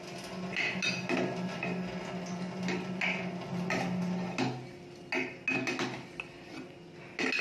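Sharp, irregular metallic clinks of an open-end spanner knocking against the chrome mixer tap and its wall nuts as the tap is loosened off the wall, with several clinks in quick succession in the second half. A low steady hum runs underneath and stops about halfway through.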